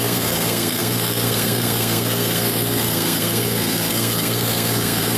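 2008 Suzuki GSX-R 1000 inline-four engine idling steadily.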